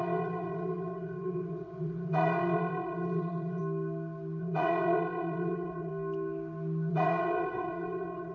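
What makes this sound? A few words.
church bell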